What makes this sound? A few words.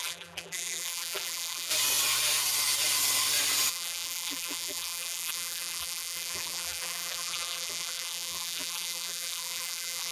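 toy mechanism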